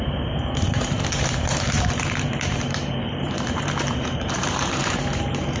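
Baking paper rustling and crinkling as a hand handles the paper lining around a baked sponge cake, in two irregular spells, over a low steady hum.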